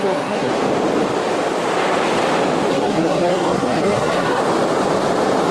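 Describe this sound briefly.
Ocean surf breaking on a sandy beach.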